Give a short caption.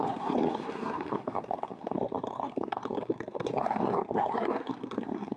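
Ice skate blades scraping and gliding over rough natural ice on a frozen swamp, in a run of uneven strokes.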